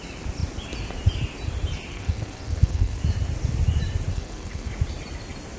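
Crickets chirring steadily at a very high pitch, with short bird chirps now and then over it and a low rumble around the middle.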